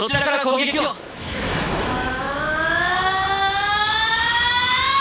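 Anime episode audio: a short line of Japanese dialogue, then a long, steady tone that rises slowly in pitch over several seconds.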